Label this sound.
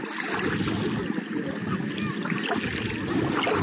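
waves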